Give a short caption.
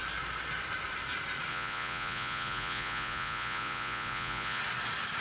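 OO gauge model trains running on track.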